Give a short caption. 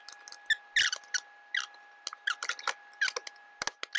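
Hand-tool and handling noise at a wooden guitar headstock: a small screwdriver and tuner hardware give an irregular run of sharp clicks and short squeaks.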